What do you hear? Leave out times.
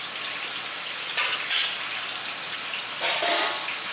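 Hot oil sizzling steadily in a large wok as oyster fritters and other battered foods deep-fry, with a few short clinks and knocks of metal ladles and bowls.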